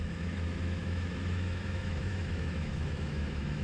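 BMW S1000RR's inline-four engine running at steady revs, its note holding one pitch, under an even rush of wind on the onboard microphone.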